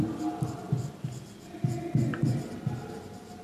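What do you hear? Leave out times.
Marker pen writing on a whiteboard: a faint, irregular run of short strokes and taps as words are written out, with the odd light squeak.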